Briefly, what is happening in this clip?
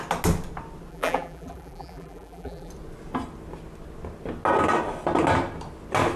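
Aluminium Prestige Deluxe pressure cooker and its lid being handled and fitted shut: a run of sharp metal clicks and knocks.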